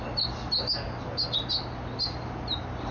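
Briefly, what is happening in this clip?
Small songbirds chirping.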